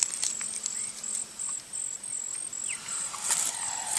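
Forest ambience: an insect calling in a steady train of short, high pulses, about three a second. Over it come scattered small crackles and snaps of bark and dry leaves, more of them near the end, as a tamandua clambers along a fallen log.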